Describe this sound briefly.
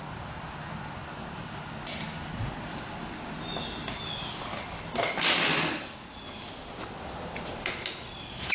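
Metal clinks and taps of a long screwdriver-like tool working at a rusty motorcycle drive chain on the rear sprocket.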